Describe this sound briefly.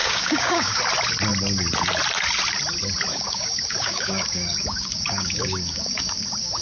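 A dense shoal of fish splashing and thrashing at the surface as they crowd a hand held in the shallows, with many small irregular splashes and slaps of water.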